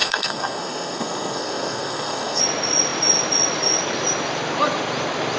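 A quick cluster of sharp clicks right at the start, then a high, steady insect trill with a pulsing level for about two seconds in the middle, over faint hiss.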